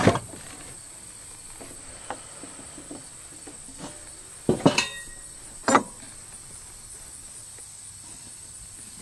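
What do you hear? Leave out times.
Handling noises at a wooden worktable: cloth rustling and a handful of short knocks.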